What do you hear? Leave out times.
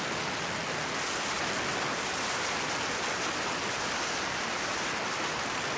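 Steady rushing wind noise on the microphone of a camera mounted on the outside of a moving car, covering any engine or tyre sound.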